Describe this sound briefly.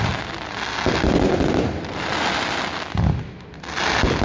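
Aerial fireworks going off in quick succession.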